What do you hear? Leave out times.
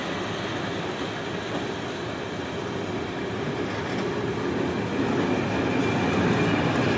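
Open-top freight wagons of a long goods train rolling past at close range.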